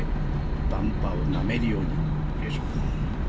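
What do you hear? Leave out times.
Tractor unit's diesel engine running steadily, heard from inside the cab while the truck creeps along.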